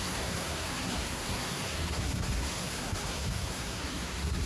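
Strong wind blowing steadily, with gusts buffeting the microphone in low rumbling surges, the strongest near the end.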